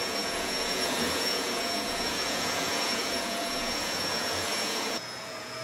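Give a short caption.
Upright vacuum cleaner running steadily on a rug.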